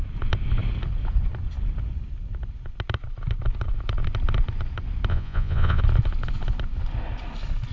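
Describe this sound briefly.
Full-suspension Santa Cruz Nomad mountain bike rattling down a rough, rocky dirt singletrack: tyres crunching over dirt and stones with dense clicks and knocks from the bike, over a low wind rumble on the helmet-camera microphone.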